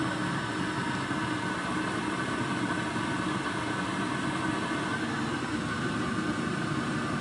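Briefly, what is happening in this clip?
Waste-oil burner under a converted gas water heater, blown by a hair dryer, dying out after its oil supply is shut off.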